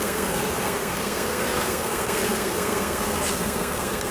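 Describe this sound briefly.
Honey bees from an opened hive buzzing in a steady hum.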